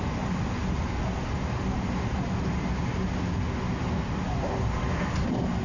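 Electric train running on the rails, heard from inside the car behind the driver's cab: a steady rumble and hum of motors and wheels, with one sharp knock about five and a half seconds in.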